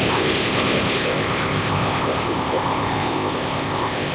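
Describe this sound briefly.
A thick column of water pouring onto bare dirt ground, a steady rushing splash with no let-up.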